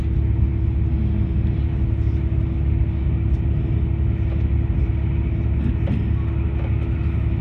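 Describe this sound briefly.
Cabin noise of a moving train: a steady low rumble of the wheels and running gear with a droning hum.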